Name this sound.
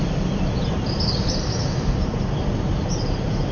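birds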